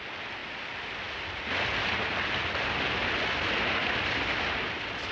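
Sustained rush of surging, churning water as a mass of water heaves up out of a lake, with a low rumble beneath. It gets louder about one and a half seconds in.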